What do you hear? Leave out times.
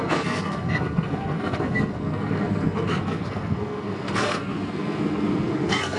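Komatsu PC200 excavator travelling on its steel crawler tracks: the diesel engine runs steadily under a continuous clatter of track links and rollers.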